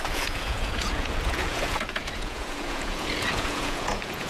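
Wind buffeting the microphone and choppy sea water splashing against a small boat's hull, with a few sharp knocks.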